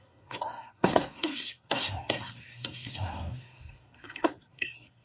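Metal spoons clinking and scraping against stainless steel bowls and plates while eating, with a handful of sharp, separate clinks among softer scraping.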